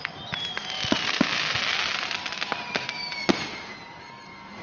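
New Year's fireworks going off: scattered sharp bangs over a crackling hiss, the loudest about one and a half seconds in and again about three and a half seconds in, with high whistles sliding slowly down in pitch.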